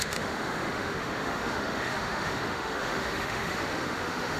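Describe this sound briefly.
Steady wind rush and propeller noise picked up by the onboard camera of a flying FPV model aircraft, with a faint motor whine that drifts slowly up and down in pitch.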